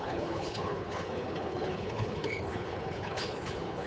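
Train running through a railway station: a steady rumble of rail noise, with a few short high-pitched squeals in the second half.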